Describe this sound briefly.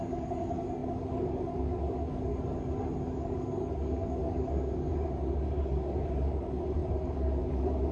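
Dubai Metro train running between stations, heard on board: a steady rumble of the wheels on the track, a steady hum and a whine that drifts in pitch.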